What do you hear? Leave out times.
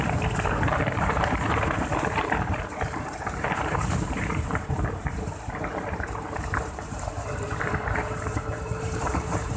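Wind buffeting the microphone of a riding Yamaha Mio Sporty scooter, with the steady hum of its small single-cylinder automatic engine running at cruising speed underneath.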